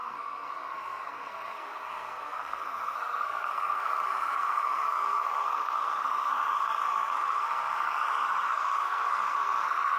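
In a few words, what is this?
model tram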